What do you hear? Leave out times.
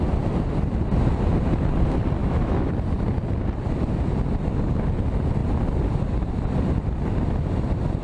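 Steady wind noise from the rushing airflow of speedflying flight hitting the action camera's microphone, heaviest in the low end and with no let-up.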